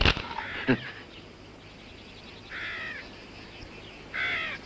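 Crows cawing a few separate times in the second half, with two sharp knocks about a second apart near the start.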